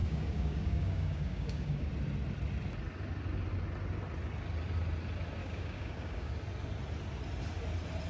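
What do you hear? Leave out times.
Street traffic: the low, steady engine rumble of double-decker buses and cars on a busy city road.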